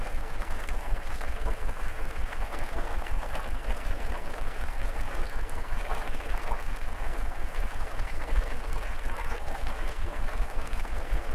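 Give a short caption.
Steady running-water sound like a flowing stream, unchanging throughout, with a constant low hum underneath.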